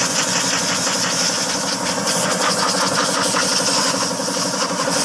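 Shop air compressor running with a steady pulsing hum, under a loud steady hiss of compressed air from a blow hose being used to clean the dirty AC condenser and radiator.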